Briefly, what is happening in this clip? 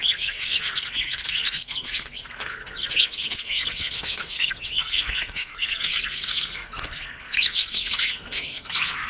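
A flock of budgerigars chattering: many overlapping high chirps, warbles and squawks, dense and unbroken.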